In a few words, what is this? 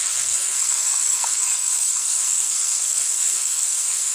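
frying fish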